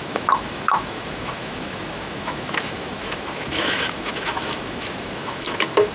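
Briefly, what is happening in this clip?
A few sharp small clicks and a brief rustle from someone shifting and moving a hand close to the microphone.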